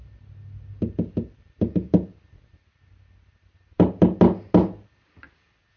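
Metal lock cylinder housing knocked against the desk in quick groups of three, three and four, shaking loose its pins and springs.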